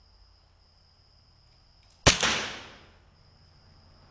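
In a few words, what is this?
air rifle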